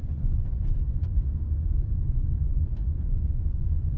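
Steady low rumble of a car driving slowly, heard from inside the cabin, with a few faint clicks.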